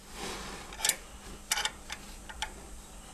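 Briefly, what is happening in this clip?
A few scattered light clicks and knocks of hand tools and parts being handled during timing belt work, over a low steady hum.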